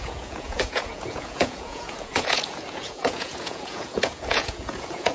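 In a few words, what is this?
knocking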